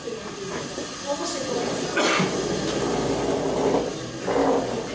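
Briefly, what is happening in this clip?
Indistinct voices murmuring in a meeting hall.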